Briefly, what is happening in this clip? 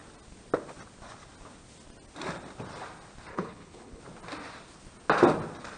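A few scattered, irregular knocks and scuffs in a quiet room.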